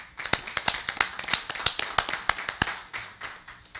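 A small crowd applauding after a student is honored: many overlapping hand claps, a few sharp, close ones standing out, dying away about three and a half seconds in.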